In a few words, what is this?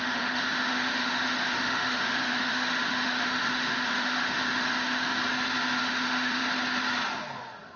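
leaf blower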